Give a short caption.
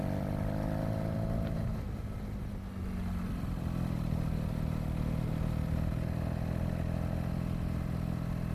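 BMW R nineT's air/oil-cooled boxer twin pulling hard, its note climbing steadily in each gear.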